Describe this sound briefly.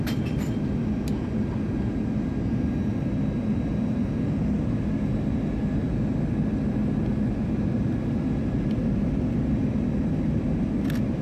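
Steady cabin noise inside an Airbus A319-112 on its approach: the hum of its CFM56 jet engines and the rush of air over the fuselage, with a thin steady whine and a few light clicks.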